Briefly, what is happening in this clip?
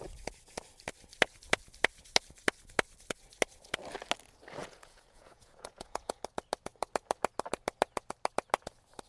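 Hair cracking during an oiled head massage.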